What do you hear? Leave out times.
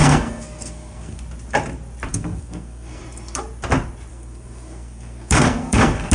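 Metal meat tenderizer pounding raw wild boar fillets on a plastic cutting board.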